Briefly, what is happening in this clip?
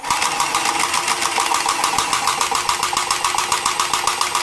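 Nerf Stryfe flywheel motors spinning up with a rising whine.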